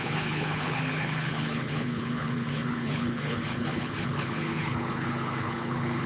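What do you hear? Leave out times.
Small engine of a walk-behind tiller running steadily under load as its tines churn through soil.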